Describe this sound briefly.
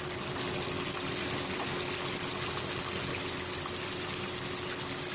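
Thick tomato-onion egg curry gravy boiling in a pan, a steady bubbling, with a few faint clicks of a steel spoon as the eggs are turned over in it.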